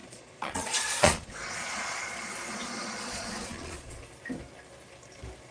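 Kitchen tap running into the sink: a loud splashing gush about half a second in, then water running steadily for a couple of seconds before it stops, followed by a short knock.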